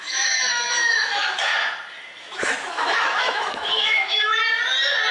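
A small child's high voice talking in unclear words, with a single knock a little over two seconds in.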